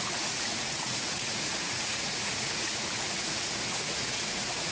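Steady rush of water flowing in a shallow, rocky stream, with a few faint splashes.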